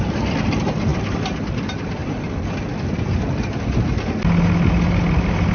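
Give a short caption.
Farm machinery running steadily: a tractor engine driving the unloading wagon's floor conveyor and the elevator, a constant mechanical hum.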